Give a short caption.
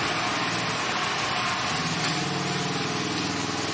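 A 125cc petrol quad bike engine running.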